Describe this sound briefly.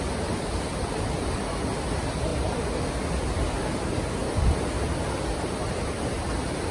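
Waterfall in full flow plunging down a rock cliff into a pool: a steady rush of falling water.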